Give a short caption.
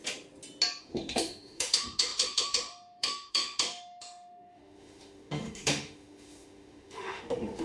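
KitchenAid tilt-head stand mixer running steadily as it beats milk into a butter and egg-yolk cake batter.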